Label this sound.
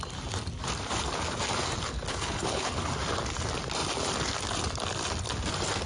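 soil and leaves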